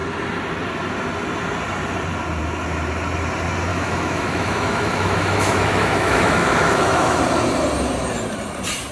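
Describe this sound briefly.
Automated side-loader garbage truck running at the curb, its engine and hydraulics revving up and down several times as the arm works, with sharp metallic clunks as a cart is gripped, lifted and knocked against the truck.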